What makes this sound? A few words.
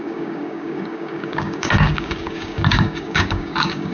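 puzzle toy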